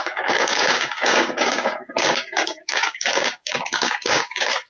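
Kettle Brand potato chip bag crinkling and crackling as it is handled and pulled open: a run of irregular, closely spaced crackles with short pauses.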